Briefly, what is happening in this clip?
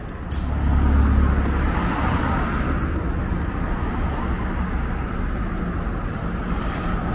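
Downtown street traffic: cars driving through an intersection with a steady engine and tyre rumble.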